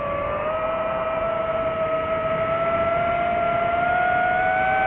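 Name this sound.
drone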